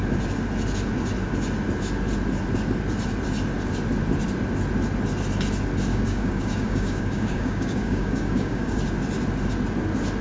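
Whiteboard marker writing on a whiteboard in many short strokes, over a steady faint hum.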